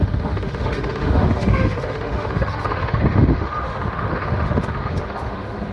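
Finnish Border Guard helicopter flying past with an underslung load, a steady rapid rotor chop and turbine noise. People's voices are heard over it.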